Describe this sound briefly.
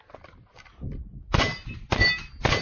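Footsteps on gravel.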